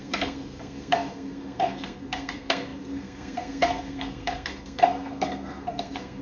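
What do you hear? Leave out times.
A spoon clinking against a glass bowl while stirring a thick semolina and vegetable batter.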